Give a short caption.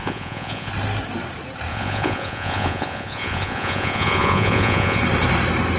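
Farm tractor's diesel engine running while it pulls a trolley loaded with soil.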